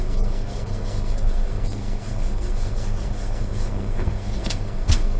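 Flat watercolour brush rubbing across watercolour paper in faint, short horizontal strokes, lifting light streaks out of a painted water surface, over a low steady hum.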